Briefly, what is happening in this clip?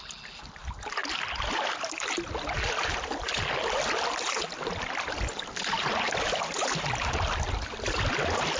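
Kayak paddle strokes in calm water.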